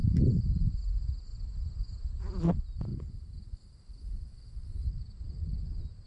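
Steady high insect trill, like crickets, over a low rumble. One sharp knock just under two and a half seconds in is the loudest sound.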